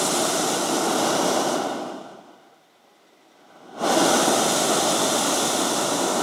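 Hot-air balloon's propane burner firing in two long blasts, each a steady loud rush of noise. The first cuts off about two seconds in, and after a short quiet gap the second starts about three and a half seconds in.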